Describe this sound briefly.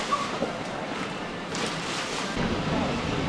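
Shop ambience.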